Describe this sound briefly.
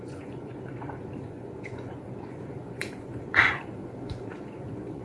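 Scattered sharp lip smacks and tongue clicks from tasting a sour-sweet piece of stone fruit.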